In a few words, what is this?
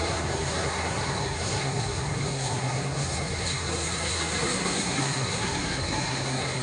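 freight train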